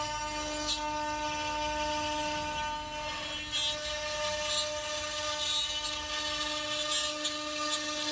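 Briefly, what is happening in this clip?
A machine motor running steadily with a whine made of several held tones over a rushing noise, with a few faint clicks.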